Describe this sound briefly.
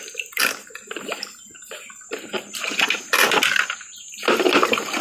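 Water sloshing and splashing in a small water-filled basin, with scattered clicks and knocks from a plastic toy fire truck and its ladder being handled.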